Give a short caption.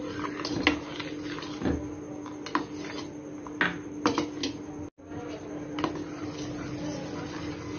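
Metal spoon stirring milk and custard powder in a stainless steel saucepan as the custard thickens, scraping and clinking irregularly against the pan, over a steady low hum.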